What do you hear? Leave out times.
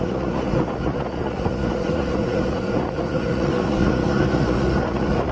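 Motorcycle engine running at a steady cruising pace while riding, with wind rushing over the microphone.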